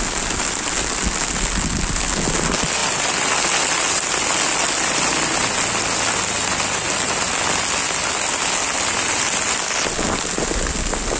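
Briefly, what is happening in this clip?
Heavy tropical rain pouring steadily onto a street covered in standing floodwater.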